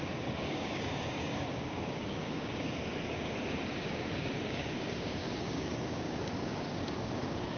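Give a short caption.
A steady, even rushing noise.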